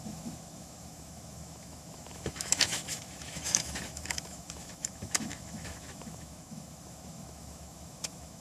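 Small plastic Transformers keychain figure being handled in the fingers: a cluster of light plastic clicks and taps from about two and a half to five and a half seconds in, with faint handling rustle either side.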